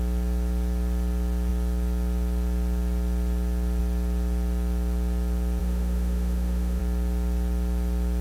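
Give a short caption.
Steady electrical mains hum with a faint hiss, unchanging throughout, with no other sound above it.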